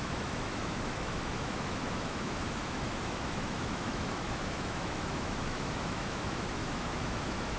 Bad Gastein, Österreich - wasserfall
wasserfall bad gastein
Bad Gastein, Austria, 6 April, ~00:00